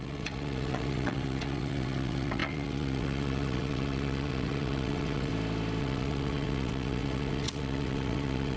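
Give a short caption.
Small engine driving the Kranman P25 log processor runs steadily throughout. Its note shifts several times as the hydraulics are worked.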